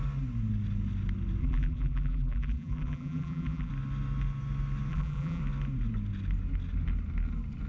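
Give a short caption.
Onboard sound of a small motorcycle engine lapping a circuit at speed.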